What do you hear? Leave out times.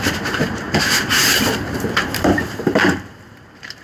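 A cardboard box and polystyrene foam packing being handled while a new peripheral water pump is unpacked: scattered rustles, scrapes, squeaks and knocks.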